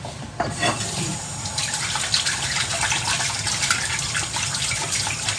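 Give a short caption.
Kitchen tap running into a sink, the stream splashing on a plate as it is rinsed and rubbed by hand.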